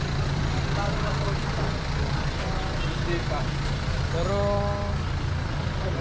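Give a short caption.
Street traffic noise with a motor vehicle engine running steadily as a low hum, and passers-by talking intermittently.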